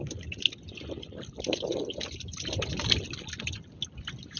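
Water splashing and sloshing around a small wooden outrigger boat, with many small, irregular splashes and taps.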